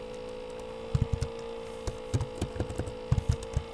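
Computer keyboard keys clicking in an irregular run from about a second in until near the end, over a steady electrical hum.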